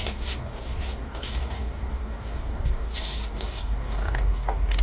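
Paper sticker sheets being handled and shuffled by hand: soft rustling and slipping of the sheets, with a few sharp little clicks and taps.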